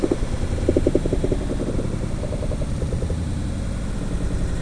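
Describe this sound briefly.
Underwater sound of the sea recorded on a freediver's camera.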